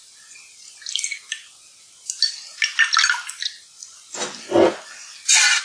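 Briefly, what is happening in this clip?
A metal ladle clinks and scrapes against a glass jar and a stainless steel mesh sieve while scooping wet, syrup-soaked lilac flowers into the sieve over a glass bowl, with soft splats and drips.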